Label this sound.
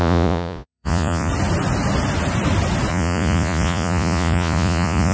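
floodwater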